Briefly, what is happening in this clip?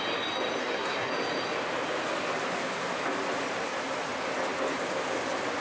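O scale three-rail model steam trains running, a steady rumble of metal wheels rolling on the track. A few thin high tones come and go over it.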